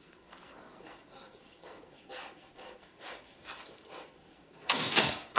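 A child blowing up a rubber balloon: a series of soft breathy puffs of air into it, then a louder short rush of air about four and a half seconds in.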